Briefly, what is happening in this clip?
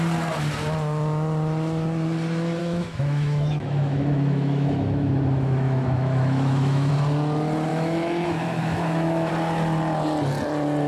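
Race car engines revving hard as the cars climb past.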